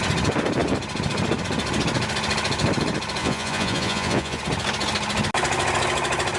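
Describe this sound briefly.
A fishing boat's engine running steadily, heard close by under wind and sea noise, with a few knocks over it.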